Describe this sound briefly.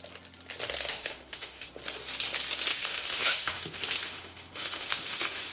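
Cardboard packaging with tape being peeled and pulled apart by hand: dense crackling, ripping and clicking in uneven bursts.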